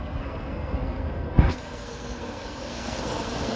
Soundscapes > Urban
A tram passing the recorder in a roundabout. The sound of the tram passing along with some distortion can be heard. Recorded on a Samsung Galaxy A54 5G. The recording was made during a windy and rainy afternoon in Tampere.
city, tram